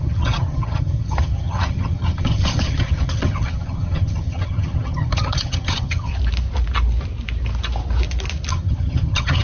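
Mouth chewing, then the shell of a large boiled tiger prawn being cracked and peeled by hand: a sharp snap about three seconds in and a run of crackling from about four and a half to eight and a half seconds in.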